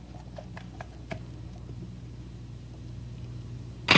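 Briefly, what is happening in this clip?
Pistol shots at an indoor firing range.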